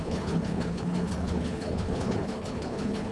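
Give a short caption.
Trolleybus heard from inside, a steady electric hum with a few knocks.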